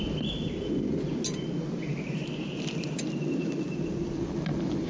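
A few light metallic clinks and clicks from a metal cup of water being set on a small fire, over a faint steady high tone.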